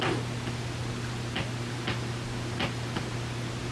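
About five light, irregular clicks, the first and loudest just after the start, over a steady low hum.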